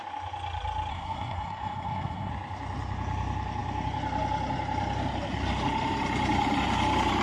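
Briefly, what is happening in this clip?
Eicher 485 tractor's diesel engine running steadily under load while it drives a rotavator through the soil.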